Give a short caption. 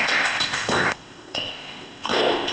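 Table tennis rallies: the ball clicking quickly back and forth off the paddles and the table across several exchanges, with sudden changes between rallies. Voices come in at times.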